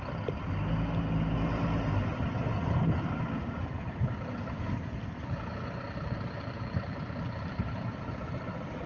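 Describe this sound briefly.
Diesel engines of a hydraulic excavator and a tipper truck running steadily during loading.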